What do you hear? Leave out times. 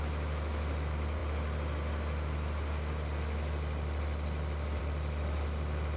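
Large Hantai Iron Works log band saw running steadily while cutting a slab from a big log on its carriage, a loud even drone with a slow regular pulse in its low hum.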